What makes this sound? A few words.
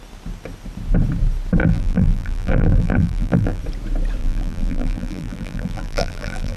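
footsteps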